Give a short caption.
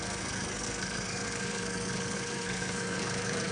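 Kubota M108S tractor's diesel engine idling steadily, heard close up at the open engine bay.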